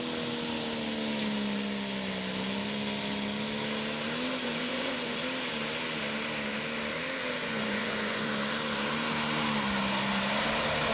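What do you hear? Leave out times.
Turbocharged pulling tractor engine at full power under a sled's load.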